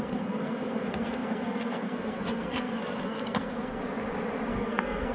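Honeybees buzzing steadily around a comb nest being cut open, with a few light clicks as the knife works at the comb.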